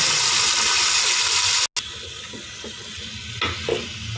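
Loud sizzling as a wet onion, garlic and ginger paste hits hot oil and browned chicken in a metal pot; it cuts off suddenly about two seconds in. Then a quieter sizzle with a few sharp knocks of a wooden spoon against the pot as it is stirred.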